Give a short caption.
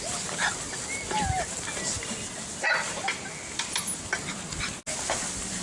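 A litter of puppies giving scattered short yips and little whining squeaks over a faint steady hiss.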